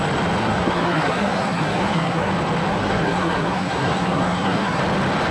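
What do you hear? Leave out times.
Helicopter in flight, its engine and rotor making a loud, steady drone that does not change, heard from inside the cabin.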